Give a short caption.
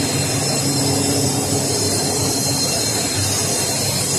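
Instant noodle production line machinery running: a steady mechanical hum of motors and conveyors.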